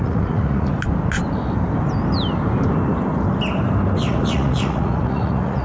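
Birds calling: short high calls sliding downward, and a quick run of four calls about three and a half seconds in, over a steady low rumble. Two sharp clicks come just after half a second in.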